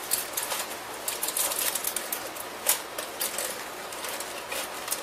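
Metal tongs clicking and scraping inside a slow cooker's crock while gripping foil-wrapped potatoes, with crinkling aluminium foil. A run of irregular light clicks and rustles, one sharper click about two and a half seconds in.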